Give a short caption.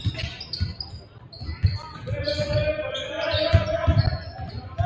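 Several basketballs being dribbled and bouncing on a hardwood gym floor, giving irregular, overlapping thuds that echo in the large hall.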